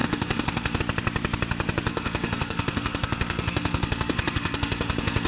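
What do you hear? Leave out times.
Helicopter approaching to land.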